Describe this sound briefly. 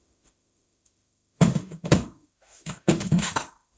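Freestyle scooter clattering on concrete: wheels landing and rolling, with the deck and bars knocking as tail-whip tricks are tried.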